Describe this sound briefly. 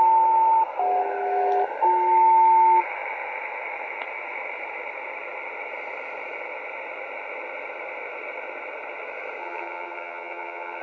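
Steady hiss of HF single-sideband air-traffic radio through a shortwave receiver.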